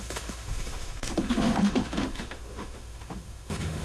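Cheetahs running in along the fence, a quick irregular patter of footfalls on the ground. A brief faint voice-like call comes about one and a half seconds in.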